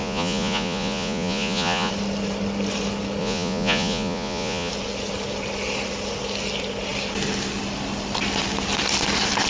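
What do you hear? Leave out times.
Onions frying in a nonstick pan with a steady soft sizzle. A wooden spoon stirs and knocks against the pan.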